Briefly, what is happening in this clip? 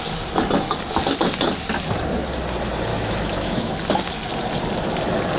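Seafood fried noodles stir-frying in a wok.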